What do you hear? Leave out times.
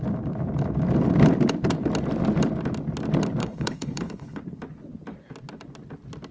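Homemade PVC kayak cart rolling under a loaded kayak as it is dragged over rough ground, picked up through the kayak's hull. The wheels rumble and the cart rattles and clatters with many quick knocks.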